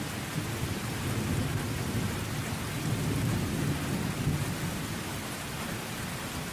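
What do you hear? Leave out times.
Thunderstorm: steady rain falling.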